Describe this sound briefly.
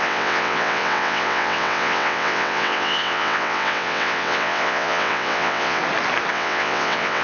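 Large audience applauding steadily, with a few voices cheering over the clapping.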